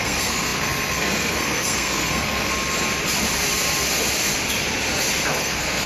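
Automatic pick-and-place carton packing machine running: a steady mechanical clatter and hum, with a thin whine that stops about four seconds in, a stretch of hiss shortly before that, and a sharp knock near the end.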